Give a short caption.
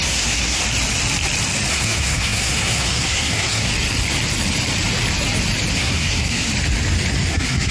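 Pond fountain jets spraying and splashing back onto the water: a steady, rain-like hiss of falling water with a low rumble underneath.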